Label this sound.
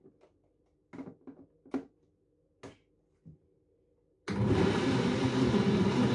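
blender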